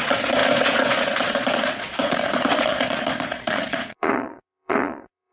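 Many marbles rolling and clattering along a HABA wooden marble-run track: a dense rattle of clicks. About four seconds in, the rattle stops and gives way to evenly spaced wooden knocks, about one and a half a second, as wooden track blocks are set down on the table one at a time.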